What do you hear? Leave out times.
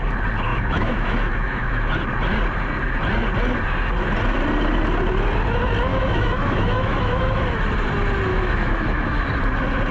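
Brushless electric motor of a large RC monster truck whining, its pitch rising and falling with the throttle over a steady rushing noise.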